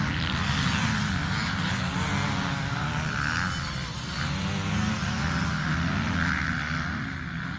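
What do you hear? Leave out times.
Motocross bikes racing past on a dirt track, several engines revving at once with the pitch rising and falling as they accelerate and shift.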